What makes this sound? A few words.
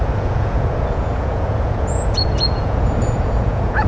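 room tone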